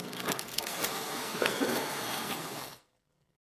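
Courtroom room noise: rustling and small clicks of papers and movement, with faint distant voices. The sound cuts off suddenly to dead silence about three seconds in.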